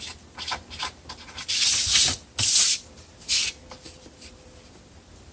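Felt-tip marker writing on a paper target: a handful of short scratchy strokes, the longest and loudest about two to three and a half seconds in.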